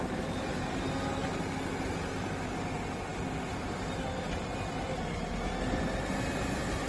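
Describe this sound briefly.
JCB 3DX backhoe loader's diesel engine running steadily while its backhoe digs a trench, with a few sharp clanks from the working arm and bucket.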